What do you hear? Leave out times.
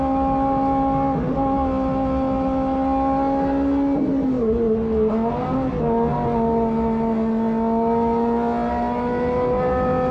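Renault Twingo 1.2 8v's four-cylinder engine, heard from inside the cabin, driven flat out with the revs climbing slowly.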